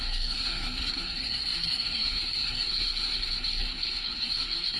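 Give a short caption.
Volvo FH16 700 truck on the move: a low drone from its 16-litre straight-six diesel under road and wind rush.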